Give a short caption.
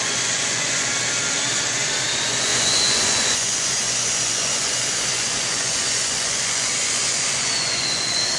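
Handheld electric die grinder running while cutting ice, a steady high-speed motor noise.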